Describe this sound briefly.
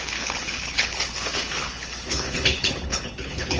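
Plastic wrapper on a microwave popcorn bag crinkling and rustling in uneven bursts as hands work to tear it open.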